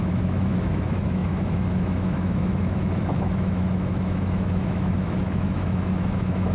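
A car driving at a steady speed, heard inside the cabin: a constant low engine drone with road noise, without rises or falls.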